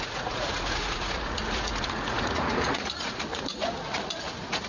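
A thin plastic carry bag rustling, then hotteok frying on an oiled flat griddle: a steady sizzle with scattered sharp pops and clicks for the last couple of seconds.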